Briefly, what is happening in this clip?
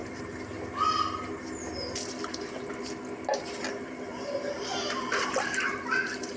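Water poured from a cup splashing and dripping over a plucked chicken on a wooden stump, in a few short pours.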